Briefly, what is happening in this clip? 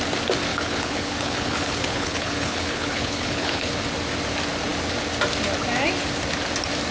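Steady, even outdoor hiss with a faint low hum under it, broken by a few short faint clicks or small water sounds.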